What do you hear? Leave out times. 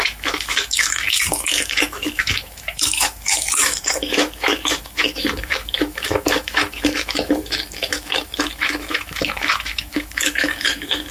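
Close-miked wet chewing of spicy steamed king scallop meat, many small sticky clicks and smacks from the mouth.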